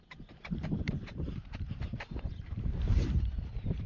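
Ridden horse's hoofbeats at a fast gait over grass and dirt, a run of sharp clicks and thuds, with a low rumble of wind on the microphone growing louder near the end.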